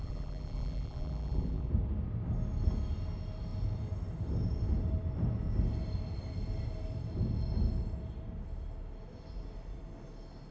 Yuli Township, Hualien County - under the railway tracks
Traffic Sound, Train traveling through the sound, under the railway tracks
Zoom H2n MS+XY
Yuli Township, Hualien County, Taiwan, 9 October 2014